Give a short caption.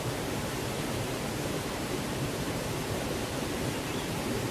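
Steady rushing noise with no pitch.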